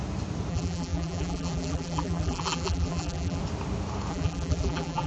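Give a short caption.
Paper being folded and creased by hand: scattered soft crinkles and clicks over a steady low background hum.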